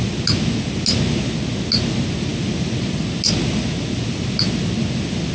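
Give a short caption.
Computer mouse clicking: about eight faint, sharp single clicks at irregular intervals.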